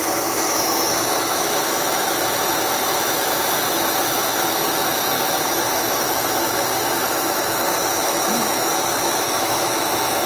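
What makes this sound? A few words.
CNC router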